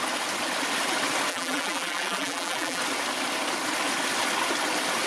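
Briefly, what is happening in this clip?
A small woodland creek running over stones and a shallow riffle.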